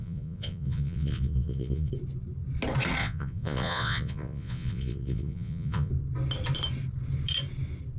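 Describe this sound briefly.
Scattered clinks and knocks of a utensil against a pot and a bottle.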